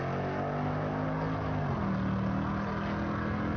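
Two drag-racing cars, a wheelstanding Volkswagen Beetle gasser and a Camaro, at full throttle as they race down the strip. Their engines run loud and steady, and the note drops about one and a half seconds in.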